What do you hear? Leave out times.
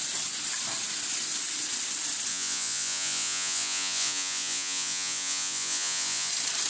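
Automatic paper straw counting and packing machine running, a steady mechanical din with a constant high hiss over it and a few faint ticks.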